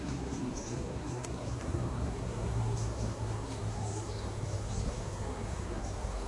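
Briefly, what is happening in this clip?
Small birds chirping in a bamboo thicket: short, high calls scattered through.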